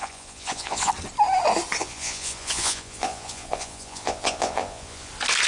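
Plastic shaker bottle being handled: a few small clicks and knocks, then, about five seconds in, the bottle being shaken with the milk sloshing inside. A brief falling squeak sounds about a second in.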